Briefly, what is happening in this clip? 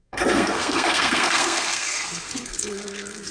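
Toilet flushing: a short whoosh.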